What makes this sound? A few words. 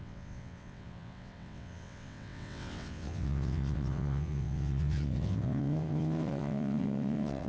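car engine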